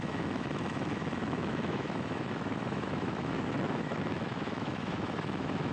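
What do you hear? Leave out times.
Steady, unbroken drone of an aircraft heard from on board, engine and airflow noise with a faint steady whine above it.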